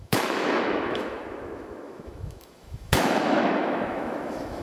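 Two gunshots about three seconds apart, each a sharp crack followed by an echo that fades away over two seconds or more.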